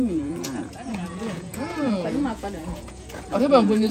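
Several women talking and exclaiming in a local language, with pitch rising and falling; one voice gets louder near the end.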